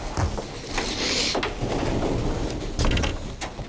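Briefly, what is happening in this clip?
Rustling and scattered knocks of someone moving about and stepping out of a wooden pigeon loft.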